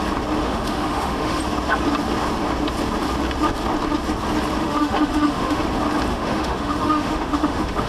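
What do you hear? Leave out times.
John Deere disc harrow pulled through dry corn-stalk ground: a steady grinding, rattling rush of the disc blades cutting the soil and the frame shaking.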